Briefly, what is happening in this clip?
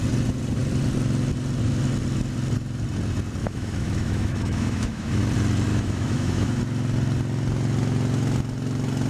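Harley-Davidson Sportster 72's 1200cc air-cooled V-twin engine running steadily under way, with wind noise over the microphone.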